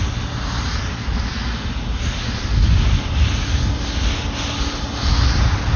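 A wad of paper towels held in tongs wiped back and forth across the hot, oiled steel top of a Char-Griller Flat Iron griddle, a soft rubbing hiss, as a coat of seasoning oil goes on. An irregular low rumble runs under it.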